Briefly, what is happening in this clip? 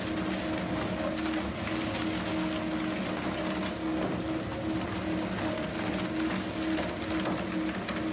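Industrial rotary paper shredder running under load, grinding a batch of paper documents in its cutters over a steady machine hum.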